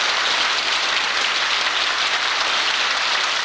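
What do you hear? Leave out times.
Large crowd applauding, breaking out at once and holding steady.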